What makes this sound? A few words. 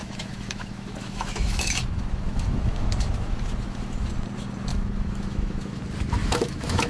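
engine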